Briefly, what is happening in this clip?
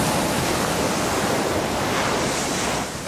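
Ocean surf.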